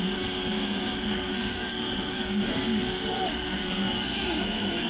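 Wedico Cat 966 RC wheel loader running, a steady mechanical hum and whine as its bucket lifts and tilts, with faint voices mixed in.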